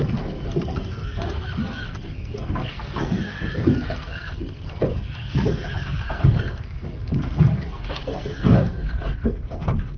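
Water slapping and lapping irregularly against the hull of a small boat.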